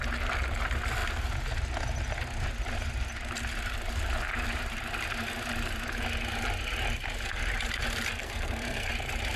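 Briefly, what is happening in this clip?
Drop-bar mountain bike riding over rocky trail: tyres crunching and crackling over gravel and rock, with scattered sharp clicks and rattles and a steady low rumble underneath.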